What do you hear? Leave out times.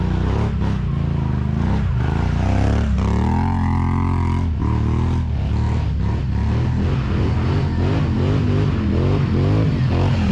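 ATV engine running and revving off-road, its pitch rising and falling continuously as the throttle comes on and off.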